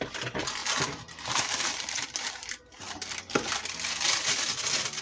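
Packaging crinkling and rustling as ingredients for a boxed cake mix are handled on a kitchen counter, with scattered light clicks, a brief lull near the middle and a sharp knock about three and a half seconds in.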